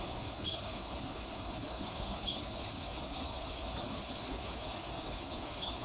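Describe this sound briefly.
Steady, high-pitched chorus of insects droning without a break.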